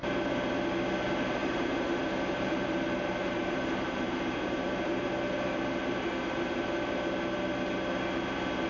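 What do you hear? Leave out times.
Olive mill processing machinery running: a steady mechanical hum with a constant whine.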